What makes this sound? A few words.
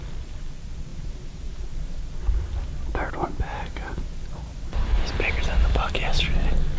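whisper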